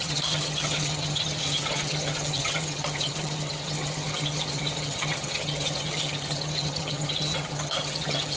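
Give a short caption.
Eggs frying in hot oil in a stainless steel pan: a steady sizzle, with a metal spatula clicking and scraping against the pan now and then.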